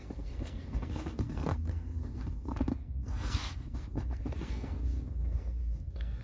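Handling noises: a hand rubbing and patting a leather car seat while the phone is moved around, giving irregular rustles and scrapes over a steady low rumble, with a sharper scrape about three seconds in.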